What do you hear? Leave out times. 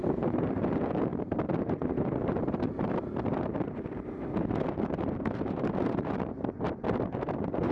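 Motorcycle engine running under way, its note rising and falling with the throttle.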